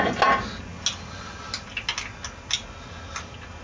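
Metal clinks and taps from hands and fittings on the top of a stopped Lister diesel engine during pre-start greasing and oiling. Two sharper knocks come right at the start, then lighter scattered clicks.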